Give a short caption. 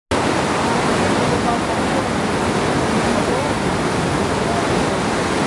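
Water from the Eugi reservoir's bottom outlet blasting into the basin below the dam.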